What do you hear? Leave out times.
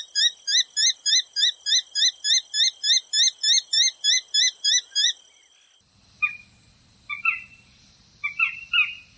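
Pied goshawk calling. First comes a fast run of high, piping notes that slide down in pitch.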